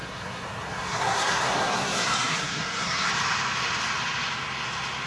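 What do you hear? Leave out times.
Wind rushing over the microphone, with a steady low hum underneath.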